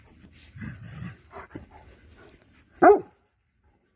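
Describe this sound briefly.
Large dog panting and snuffling softly.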